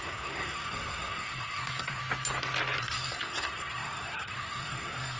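Ender 3 V2 3D printer powered on, with a steady hum and a faint high whine. Over it, a sharp click at the start and a quick run of clicks and taps from about one and a half to three and a half seconds in, as the print head is moved by hand and a sheet of paper is worked under the nozzle for bed levelling.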